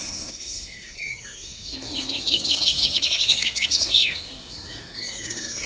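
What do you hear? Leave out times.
Outdoor birdsong: many small birds chirping and trilling.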